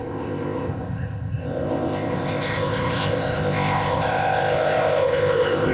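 BNSF freight locomotive's air horn sounding for a grade crossing: a short blast, then a longer one held for about four and a half seconds as the locomotive reaches the crossing. Underneath is the low rumble of the approaching diesel locomotives, growing louder.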